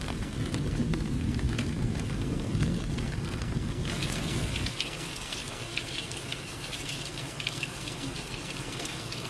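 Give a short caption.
Thunderstorm with heavy rain hissing over a deep, continuous rumble.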